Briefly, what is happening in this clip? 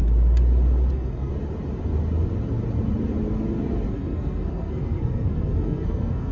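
Road noise inside a moving car's cabin: engine and tyre rumble, steady.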